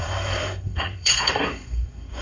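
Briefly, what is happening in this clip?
A freshly assembled Ford 427 SOHC V8 short block being turned over by hand, pistons and rings sliding in the bores. It goes in about six short strokes, each a soft swish with light metallic clinks.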